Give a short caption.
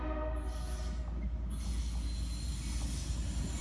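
Freight train led by GE ES40DC diesel locomotives sounding a chimed air horn, a first-generation Nathan K5HL described as fouled, in two blasts.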